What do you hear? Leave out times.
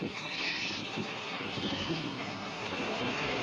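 Wind buffeting the microphone outdoors.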